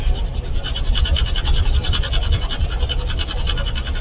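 Graphite pencil held on its side, shading on drawing paper: rapid back-and-forth strokes making a steady, rhythmic scratching.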